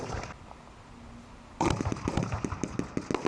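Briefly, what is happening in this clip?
Display fireworks launching at close range from the firing line, sharp shots of tubes firing with shells bursting overhead.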